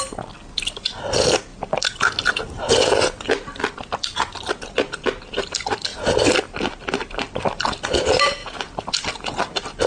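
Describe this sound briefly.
Close-miked eating of noodles in spicy broth.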